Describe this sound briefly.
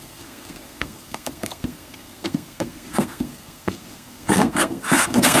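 A cardboard toy box being handled and opened. Scattered taps and knocks come first.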